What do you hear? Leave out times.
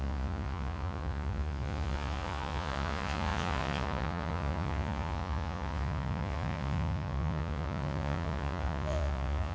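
City street traffic heard from a moving bicycle: car engines pulling away, their pitch climbing and dropping several times as they shift gears, over steady tyre and road noise.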